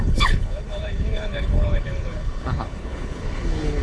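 Short, drawn-out voice sounds from the interviewed young men, a brief rising exclamation and then a long wavering hum, over a steady low rumble of wind on the microphone and road traffic.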